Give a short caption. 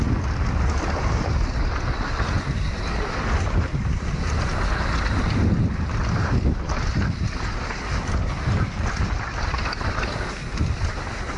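Heavy wind rumbling on the microphone of a downhill mountain bike descending dirt trail at speed, mixed with knobby tyres rolling over dirt and many short rattles and knocks from the bike over rough ground.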